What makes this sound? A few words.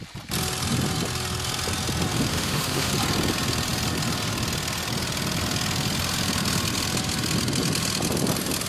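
vehicle engine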